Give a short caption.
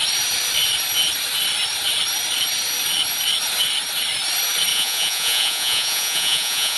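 Handheld electric angle grinder running steadily with a high-pitched whine while its disc cuts grip grooves into a wooden sickle handle.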